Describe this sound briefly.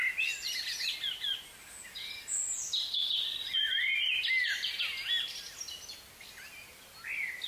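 Several birds chirping and singing together in overlapping bursts of short, quickly rising and falling notes, with brief lulls between bursts.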